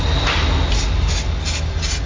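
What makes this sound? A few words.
spray can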